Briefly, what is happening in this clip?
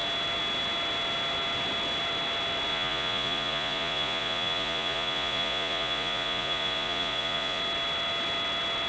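Electric ducted fan of an RC Habu foam jet, heard from on board: a steady high whine over a broad rushing hiss.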